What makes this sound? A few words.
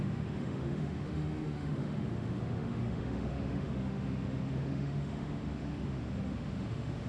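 jet airliner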